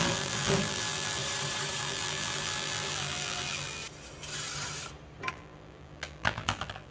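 Cordless drill driving the crank of a trailer tongue jack stand to run it down: steady running with a few held tones, stopping about halfway through. A few sharp metallic clanks follow.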